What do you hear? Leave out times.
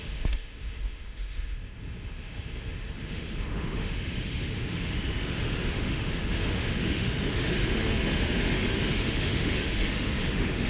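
Wind rushing over the microphone of a helmet- or body-mounted camera while skiing, with the hiss of skis running over groomed snow, growing louder as speed builds.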